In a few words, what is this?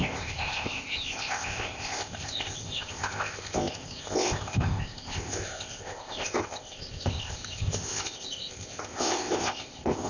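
rooster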